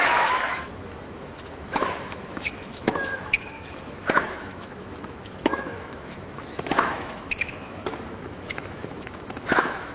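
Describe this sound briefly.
Tennis rally on a hard court: the ball struck back and forth by rackets.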